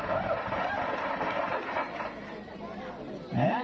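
Spectator chatter at an outdoor basketball game: many voices talking at once. The chatter thins about two seconds in, and a single voice rises near the end.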